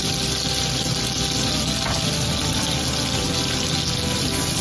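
Chopped onions sizzling steadily in hot butter and oil in a frying pan.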